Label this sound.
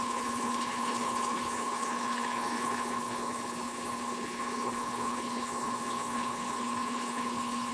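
aquarium pump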